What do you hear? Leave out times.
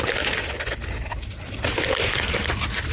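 Dogs up close sniffing and taking treats from a hand, with chewing crunches and rustling near the microphone.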